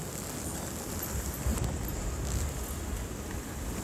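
Wind rumbling on the microphone over the steady wash of surf against a rocky sea shore.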